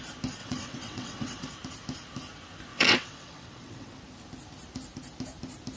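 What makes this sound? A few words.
coloured pencil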